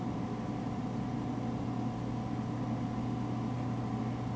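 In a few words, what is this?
hum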